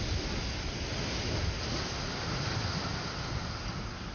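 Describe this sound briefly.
Choppy inlet water and surf washing steadily, with wind rumbling on the microphone.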